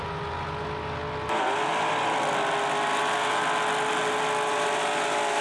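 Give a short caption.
Loud drag-race car engines revving and held at high rpm during burnouts, heard in a few separate takes that change abruptly.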